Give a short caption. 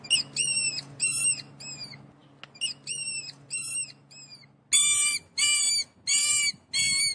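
Mouse squeaking.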